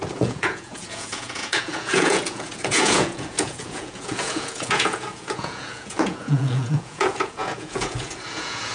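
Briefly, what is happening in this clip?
Scattered clicks, taps and rubbing as a plastic-bottomed toaster and a screwdriver are handled on a bench.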